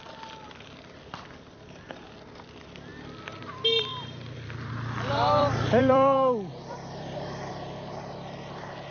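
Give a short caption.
Steady road noise from a bicycle ride on a dirt road.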